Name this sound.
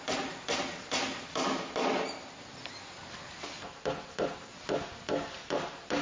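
rooster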